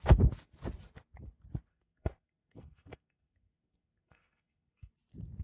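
Onions, green chillies and curry leaves being stirred in a frying pan: the utensil scrapes and knocks against the pan in a string of short, irregular strokes. A pause of about two seconds comes before a last stir near the end.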